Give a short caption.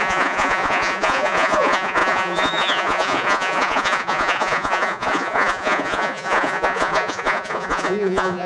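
Club audience applauding.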